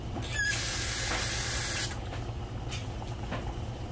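A burst of water hissing starts suddenly about half a second in with a short squeak and runs for about a second and a half before cutting off, over a low steady hum.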